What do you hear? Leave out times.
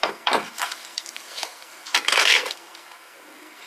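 Scattered short taps, clicks and rustles from someone moving about barefoot and stepping onto a smart bathroom scale.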